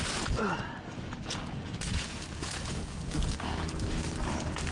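Leafy branches in a brush pile rustling and snapping underfoot, with a loud rustle at the start and a few sharp cracks and clicks later on, over a steady low hum.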